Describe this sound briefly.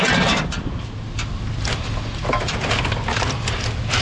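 Scrap metal pieces clanking and knocking irregularly as they are handled and shifted in a plastic trash can, over a steady low hum.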